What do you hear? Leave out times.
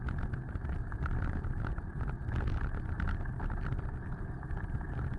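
Wind buffeting a bicycle-mounted camera's microphone, mixed with road noise from riding on wet pavement, played at double speed.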